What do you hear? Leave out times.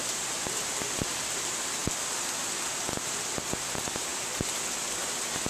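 Rain falling steadily, a constant hiss, with scattered louder drops ticking irregularly on nearby surfaces.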